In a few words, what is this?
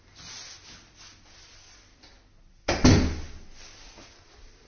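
thump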